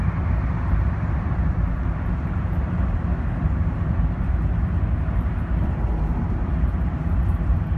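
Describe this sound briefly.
Steady drone of a NABI 42-BRT transit bus heard from inside the cabin while cruising at freeway speed: its Cummins Westport ISL G natural-gas engine running steadily under the rush of road and tyre noise.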